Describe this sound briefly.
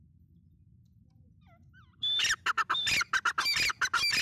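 Grey francolins calling.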